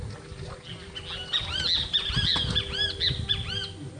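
A bird calling: a rapid run of short, high, arching chirps, about four a second, starting about a second in and stopping just before the end.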